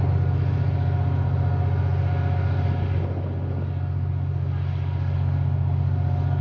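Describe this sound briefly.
EMD SD39 diesel-electric locomotive's 12-cylinder turbocharged engine running steadily under power as the freight train approaches, a deep low drone with fainter higher tones.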